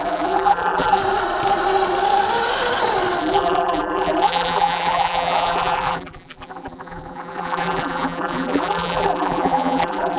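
Electric motor and gearbox of a scale RC rock crawler whining, the pitch wavering up and down with the throttle as it crawls over rock. The whine briefly drops out about halfway through, and scattered clicks of tyres and chassis on rock come near the end.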